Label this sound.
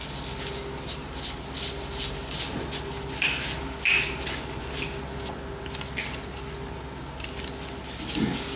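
plastic gloves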